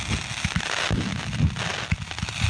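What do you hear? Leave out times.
Fireworks shooting sparks up from the ground.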